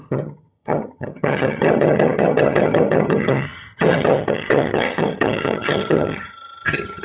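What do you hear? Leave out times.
A metal table utensil stabbed down again and again onto a plate and tabletop.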